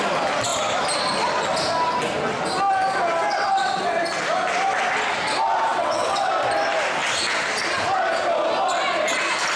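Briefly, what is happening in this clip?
Basketball being dribbled and bounced on a hardwood gym floor during play, with short sharp clicks through a steady, echoing babble of voices from the benches and crowd.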